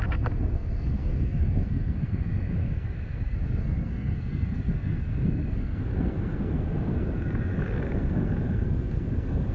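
Wind buffeting the microphone over the rumble of an Evolve electric longboard's all-terrain wheels rolling along, with a faint high whine that drifts slightly in pitch.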